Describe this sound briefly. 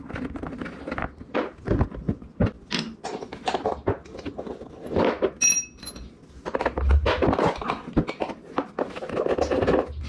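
Irregular clicks, knocks and rattles of hand tools and hard plastic as a footrest panel is worked off a Razor Dirt Quad ATV.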